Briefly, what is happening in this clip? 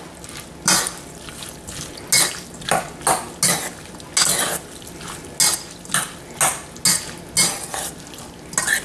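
A spoon stirring a mayonnaise-dressed corn salad in a stainless steel mixing bowl, scraping and clinking against the metal in short, irregular strokes.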